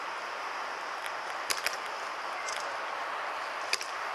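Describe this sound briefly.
Hobnailed tsarouchia shoes of ceremonial guards stamping on marble paving in a slow march.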